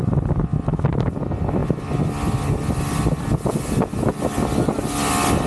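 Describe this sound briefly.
1960s motorboat under way, its engine running steadily with wind noise on the microphone.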